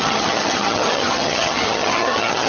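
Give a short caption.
Steady rush and splash of the Merlion fountain's water jet pouring into the bay, with a crowd talking faintly in the background.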